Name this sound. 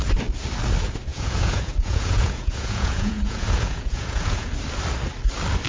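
sponge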